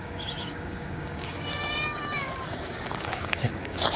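A cat meowing once, a single call of about a second near the middle, dipping slightly in pitch at its end.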